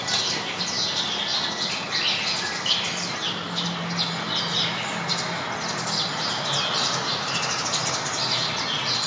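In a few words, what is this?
birds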